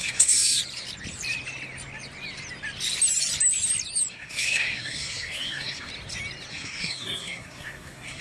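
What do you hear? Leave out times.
A flock of common starlings chattering.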